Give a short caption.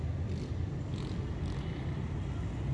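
Motor vehicle engine running steadily amid street traffic.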